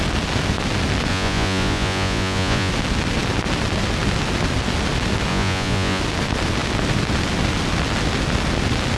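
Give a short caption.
Steady hiss with three faint clicks spread through it: the noise floor of a silent archive film transfer that has no recorded sound.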